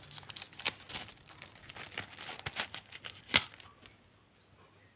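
Small shiny sticker packet being crinkled and torn open by hand: a run of crackles with one sharp snap about three and a half seconds in, stopping about four seconds in.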